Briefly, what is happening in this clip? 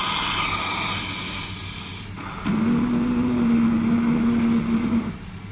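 Oxygen-propane torch flame hissing steadily, with a faint whistle, as it heats a rusted nut to red heat.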